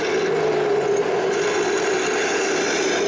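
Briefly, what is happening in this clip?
1/16-scale radio-controlled model tanks running: a steady whine from their electric gear motors, with the tracks scraping and rattling.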